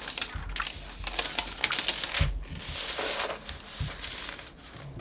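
Pages of a paperback colouring book handled and turned by hand: a thin translucent paper sheet rustles and crinkles as it is lifted and laid over, with a couple of soft knocks against the table.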